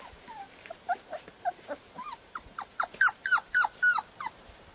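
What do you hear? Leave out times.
Young puppies, about four and a half weeks old, giving short squealing cries, many falling in pitch, in clusters.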